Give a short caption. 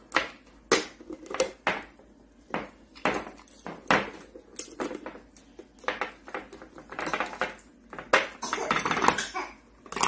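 Glass food container's plastic snap-lock lid being worked open by a parrot's beak.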